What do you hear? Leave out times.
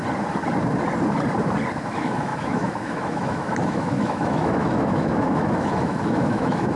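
Strong wind buffeting the microphone.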